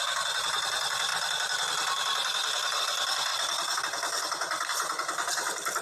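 A small engine running steadily with a fast, even rattling beat.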